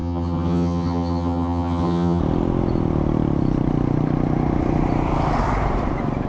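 Motorcycle engine running steadily on the road with wind rushing over the helmet-mounted microphone; the engine note rises a little about one and a half seconds in and then holds, and the noise swells near the end as a truck passes close alongside.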